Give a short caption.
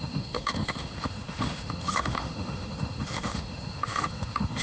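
Wood campfire crackling, with small irregular pops and snaps. Two faint steady high tones hang behind it.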